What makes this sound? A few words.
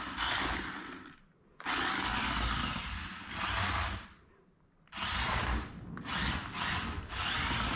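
RC car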